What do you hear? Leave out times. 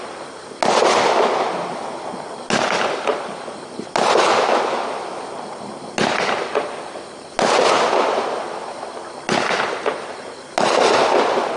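Bright Star Shriek Freak 22-shot 1.4G consumer firework cake firing.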